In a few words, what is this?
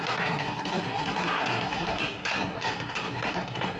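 spoon stirring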